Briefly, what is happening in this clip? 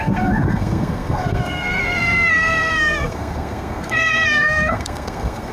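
A calico cat meowing: a brief chirp.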